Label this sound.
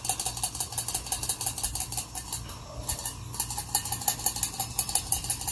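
pouring liquid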